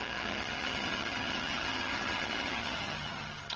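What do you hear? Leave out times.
A harvesting machine clattering loudly as it drops soil into a trailer.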